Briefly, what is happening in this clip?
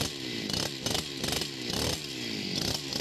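Two-stroke 52cc petrol brush cutter engine running.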